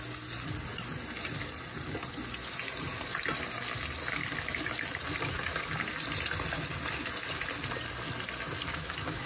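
Coated fish fillets deep-frying in hot oil in a pan: a steady, dense sizzle and crackle of bubbling oil. A few brief clicks of metal tongs come about three to four seconds in.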